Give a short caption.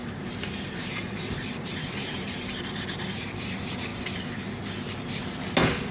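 A lint-free cloth rubbed around the bore of a freshly honed Rotax 582 cylinder, a steady scrubbing of cloth on metal as the honing grit is wiped out.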